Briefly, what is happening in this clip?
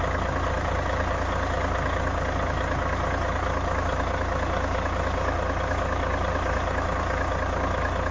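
Mercedes-Benz Actros 1840's V6 diesel idling steadily, heard close up in the engine bay with the oil filler cap off.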